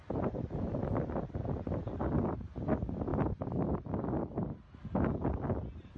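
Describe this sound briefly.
Wind buffeting the microphone.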